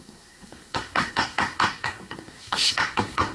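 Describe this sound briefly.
Hand carving wood.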